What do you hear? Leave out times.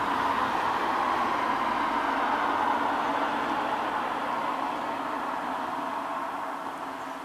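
A road vehicle passing by.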